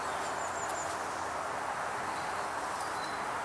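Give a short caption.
Woodland ambience: a steady outdoor background rush with a few faint, high bird chirps.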